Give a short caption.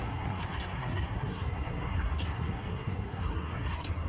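Scattered light metallic clicks and taps as the steel telescopic blade-support arms of a band saw blade sharpener are handled and slid, over a steady low rumble.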